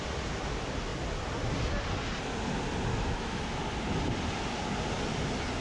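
Steady, unbroken rush of falling water from the Athirapally waterfall.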